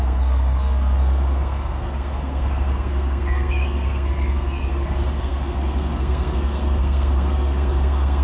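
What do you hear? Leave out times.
Birds singing.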